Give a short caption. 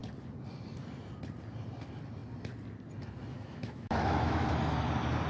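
Road traffic on the street alongside.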